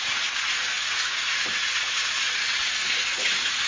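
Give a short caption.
Several battery-powered TrackMaster toy trains running at once: a steady whir from their small motors and gears, with a few sharp clicks.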